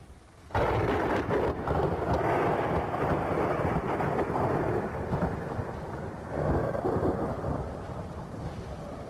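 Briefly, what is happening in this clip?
Thunder.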